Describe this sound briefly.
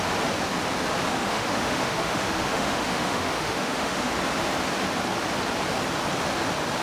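Small waterfall pouring into a stream beneath snow and ice: a steady, even rush of churning water with no change in level.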